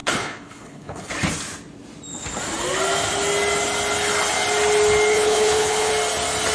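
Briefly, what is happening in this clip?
A few clicks and knocks of handling.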